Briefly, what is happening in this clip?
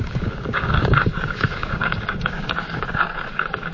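Stand-up paddleboard paddle strokes dipping and pulling through calm sea water, the level swelling and easing from stroke to stroke, with wind rumbling on the microphone.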